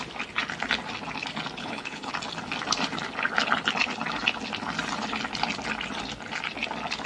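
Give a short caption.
Coconut-milk chicken curry simmering in an aluminium pan, bubbling and popping steadily, with liquid sloshing as a metal ladle stirs through the thick sauce.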